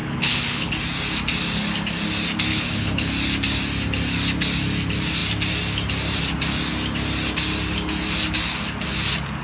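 Aerosol spray can of lacquer clear coat spraying a thick wet coat in one continuous hiss, starting about half a second in and stopping abruptly near the end.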